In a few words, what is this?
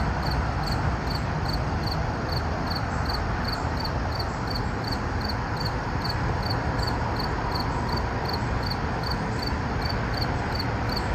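insects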